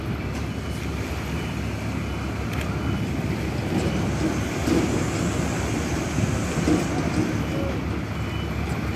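Truck engines running and a loaded cargo truck driving across a ferry port's concrete apron: a steady rumble.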